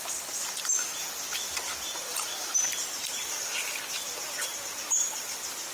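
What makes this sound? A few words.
insects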